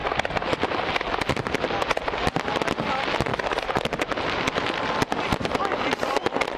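Aerial fireworks display in a dense barrage, with shell bursts and bangs following one another in quick succession with no let-up.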